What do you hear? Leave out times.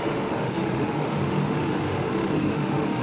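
Steady mechanical hum with a constant rushing noise, unchanging throughout.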